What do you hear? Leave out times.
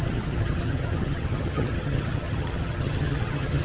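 Street traffic on a wet city road: a steady low rumble of passing cars and vans, with tyre noise from the wet asphalt.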